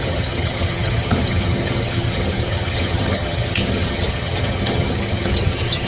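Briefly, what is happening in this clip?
Perforated metal slotted spatula scraping and tapping against a metal kadai while a curry is stirred: scattered light clicks.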